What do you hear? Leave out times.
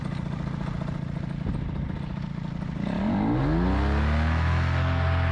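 Paramotor engine and propeller running hard during a running takeoff.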